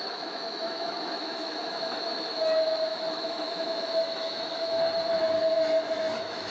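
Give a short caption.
Yellow low-floor tram rounding a tight curve.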